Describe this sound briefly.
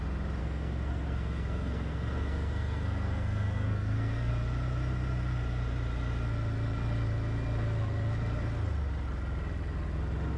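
ODES 650 ATV engine running while the quad is ridden, its engine speed dipping and rising again several times, with a steady high whine alongside.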